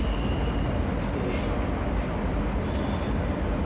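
Steady, loud rumbling background noise with no rhythm or clear pitch.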